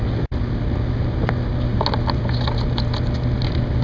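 Camera handling noise as a gloved hand grabs and moves the camera: scattered small clicks and knocks, bunched about two to three seconds in, over a steady low hum.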